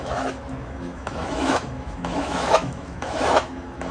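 Drawing pencil scratching across paper on an easel in four short strokes, each about half a second long, as lines of a portrait sketch are drawn.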